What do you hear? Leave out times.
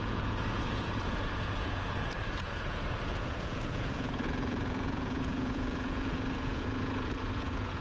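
Dual-sport motorcycle engine running under way on a dirt track, its note shifting a few times with speed, over a steady rush of wind noise.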